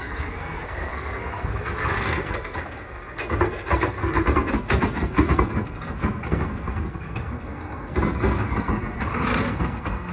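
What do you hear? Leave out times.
2024 Autocar McNeilus ZR automated side-loader garbage truck running on natural gas as its hydraulic arm grabs, lifts and dumps a recycling cart.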